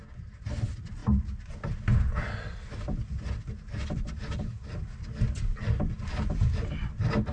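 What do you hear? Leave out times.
Sink drain being taken apart under the cabinet: scattered knocks, clicks and clatter as the P-trap and its fittings are handled, over a steady low hum.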